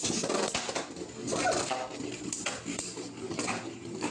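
Super Hyperion and Cyclone Belial Beyblade Burst tops, just launched into a plastic stadium, spinning and clashing against each other and the stadium walls in a rapid, uneven run of sharp clacks.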